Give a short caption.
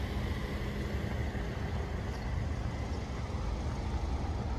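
Outdoor roadside ambience: a steady low rumble of wind and traffic.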